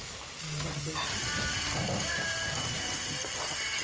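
Meat sizzling and crackling on a grill pan over a portable gas stove, with a few light clicks mixed in.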